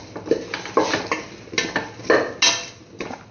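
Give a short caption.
A spatula scraping and knocking against a pan in quick, irregular strokes while stirring chunks of ash gourd and tomato.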